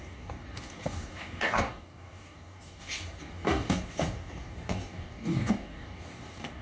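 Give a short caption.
Kitchenware being handled.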